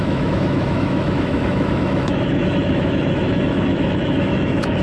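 Oven fan running with a steady hum while baked oats bake inside, with two faint clicks about two and five seconds in.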